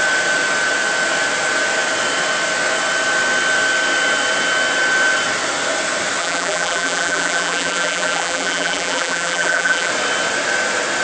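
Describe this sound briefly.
Hand-held blow dryer running steadily: an even airflow hiss with a steady high whine, drying still-wet craft ink.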